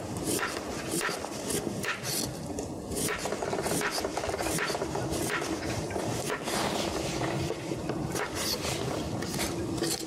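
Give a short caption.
Knife cutting food on a wooden cutting board.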